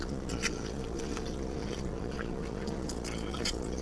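Close-up chewing of a bite of carne asada burrito: scattered soft, wet mouth clicks over a steady low hum.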